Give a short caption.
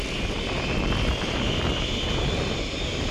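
A zip line trolley running fast along its steel cable: a steady, loud whirring rumble of the pulleys mixed with wind buffeting the microphone, growing gradually louder.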